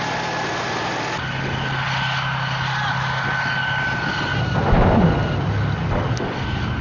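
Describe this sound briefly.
Battle sounds cut together: the engines of tracked armoured vehicles (tanks and an infantry fighting vehicle) running with a low steady drone, under repeated gunshots and heavier artillery-like firing.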